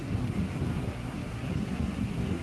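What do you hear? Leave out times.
Thunderstorm: a low rolling rumble of thunder over a steady hiss of rain and wind.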